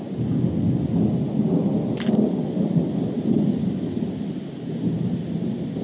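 Rolling thunder from a nearby thunderstorm: a deep rumble builds about half a second in, swells twice near the middle and fades away toward the end. A brief sharp click comes about two seconds in.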